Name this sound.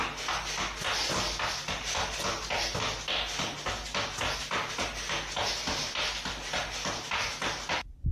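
heartbeat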